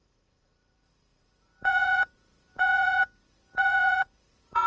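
Countdown cue beeps on a commercial tape slate. After about two seconds of near silence come three identical steady beeps about a second apart, then a shorter, higher beep that marks the start of the spot.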